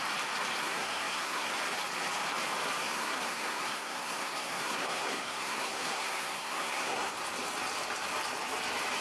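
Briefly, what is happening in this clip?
Turkey breast fillets frying in olive oil in a pan: a steady sizzling hiss.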